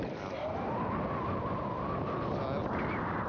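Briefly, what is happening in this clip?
Wind rumbling on the microphone.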